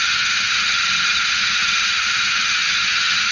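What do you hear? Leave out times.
Diamond DA-40 NG's Austro AE300 turbo-diesel engine and propeller running at a steady power setting in flight, heard from inside the cabin as a constant drone with unchanging tones.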